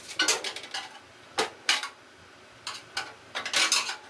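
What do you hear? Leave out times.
Metal parts and tools clinking and rattling against the sheet-metal fan shroud and alternator of an air-cooled VW engine as they are handled and fitted. The clinks come in irregular clusters of short, sharp strokes.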